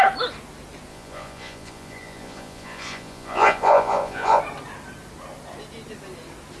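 A dog barking: two loud barks right at the start, then a quick run of about four more around three and a half seconds in.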